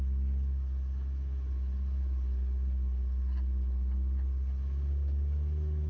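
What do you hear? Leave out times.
A tourist road train's engine running under way, a loud steady drone.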